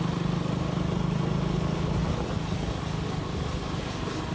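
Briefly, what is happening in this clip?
Motorcycle engine running while riding along at a steady pace.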